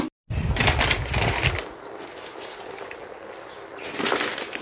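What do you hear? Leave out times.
Scattered clicks and knocks of food being handled in an aluminium cooking pot, with a soft rattle as cooked beans are tipped from a plastic bowl onto sliced tubers.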